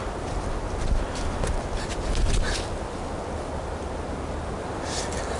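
Footsteps crunching through dry fallen leaves, ending about two seconds in with a heavier thud and rustle as a man drops to his knees in the leaf litter.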